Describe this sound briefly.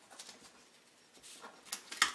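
Gorilla tape being pulled off the roll and pressed onto a 3D-printed plastic horn: scattered rustles and clicks.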